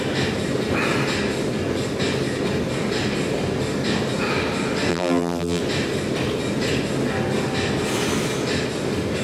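Steady rumbling room noise with faint, irregular clicks and a brief swell about five seconds in, as a camera microphone picks it up in a gym during a dumbbell set.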